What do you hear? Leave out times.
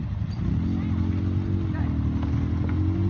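ATV (quad) engines idling steadily, with the throttle opened several times so the engine note rises and falls.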